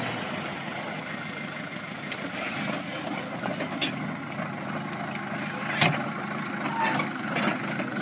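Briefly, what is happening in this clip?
Diesel farm tractors running.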